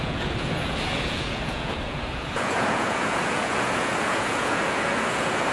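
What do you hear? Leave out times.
Steady din of a car assembly line.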